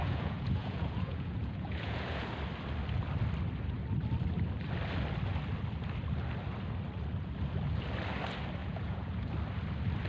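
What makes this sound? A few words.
wind and waves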